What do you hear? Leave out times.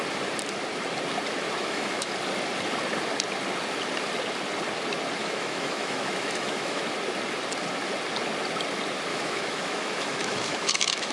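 Steady rushing of running water.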